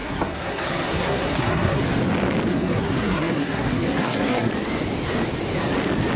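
Wind rushing over a skier's body-mounted camera microphone during a downhill run, a steady loud rush, mixed with the hiss of skis on packed snow.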